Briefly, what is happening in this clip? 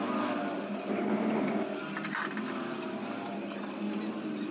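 Enamelled copper winding wire rustling and ticking as coils are worked into the slots of a three-phase induction motor's stator during rewinding.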